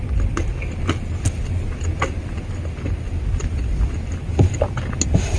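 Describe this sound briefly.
Steady low rumble inside a car, with faint scattered clicks and small handling noises from someone eating fries with a plastic fork.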